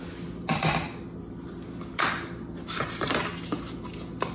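A few sharp clicks and taps of a measuring spoon and a plastic tub's snap-on lid being pressed shut, the sharpest click about two seconds in.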